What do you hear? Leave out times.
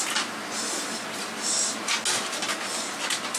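A puppy's paws and claws tapping and scuffing on stair steps as it tries to climb down.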